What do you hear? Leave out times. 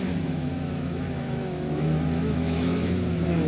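Peugeot 106 rally car's engine revving hard on a loose dirt track, getting louder as it comes close.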